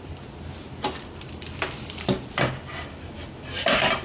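Hard plastic clicks and knocks from handling a fish finder display unit on its mount and its power cord, with a louder clatter of knocks near the end as the unit is set down on a wooden table.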